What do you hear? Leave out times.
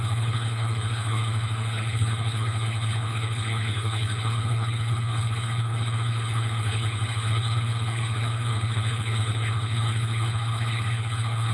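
Quadcopter's electric motors and propellers buzzing in flight, heard from a GoPro mounted on the craft. It is a loud steady drone with a strong low hum and many steady higher tones, holding almost the same pitch throughout.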